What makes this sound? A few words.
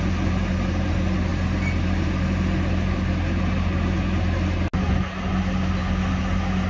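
truck engine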